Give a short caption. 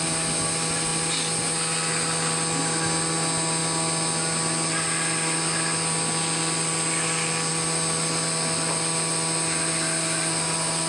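Bandsaw running with a steady hum while its blade cuts through a thick block of wood.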